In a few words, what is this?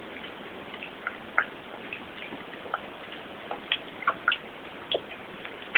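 kitten eating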